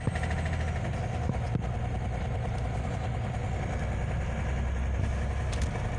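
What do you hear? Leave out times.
Scania OmniLink CL94UB city bus heard from inside the passenger cabin while driving: a steady low engine rumble with road noise, the engine note shifting as the bus speeds up and slows.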